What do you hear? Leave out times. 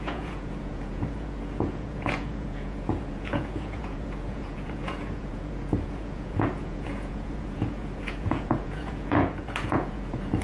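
Pink silicone scraper and hands knocking and scraping against a glass mixing bowl while shaggy bagel dough is mixed.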